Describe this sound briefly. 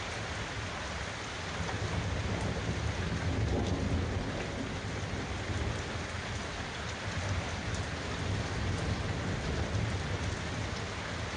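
Thunderstorm: rain falling steadily.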